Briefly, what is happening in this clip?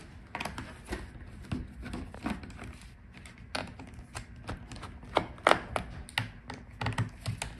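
Small screwdriver clicking and ticking against the bottom-case screws of a Dell Latitude 5320 laptop as they are loosened, with light taps of the tool and hands on the metal case. Faint, irregular clicks.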